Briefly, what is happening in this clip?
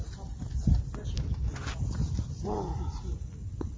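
Blade Fusion 550 electric RC helicopter landing and spooling down: its motor and rotor whine falls steadily in pitch.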